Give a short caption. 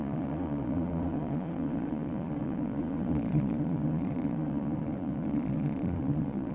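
Cabin noise of a 2011 Opel Insignia's 2.0 CDTI four-cylinder turbodiesel under way: a steady engine drone with tyre and road noise. A few short knocks sound through it.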